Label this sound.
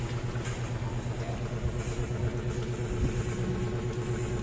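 engine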